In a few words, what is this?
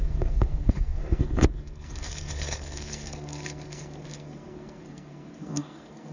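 microphone handling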